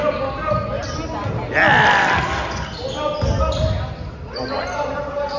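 A basketball being dribbled on a hardwood gym floor during play, with spectators' voices echoing around the gym and a loud shout about one and a half seconds in.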